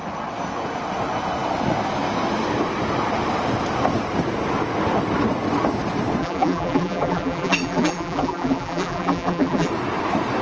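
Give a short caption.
Electric multiple-unit commuter train running slowly past, its wheels clattering over rail joints and pointwork.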